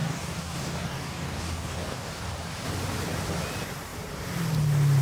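Motorboat running under way while towing an inflatable tube, a low engine drone under rushing water and wind buffeting the microphone. Near the end the drone swells louder and its pitch dips slightly.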